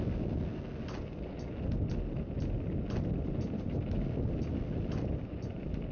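Mongoose Black Diamond downhill mountain bike rolling over loose rocky gravel, heard from a handlebar-mounted camera: a steady low rumble of tyres and wind on the microphone, broken by scattered sharp clicks and rattles of stones and the bike.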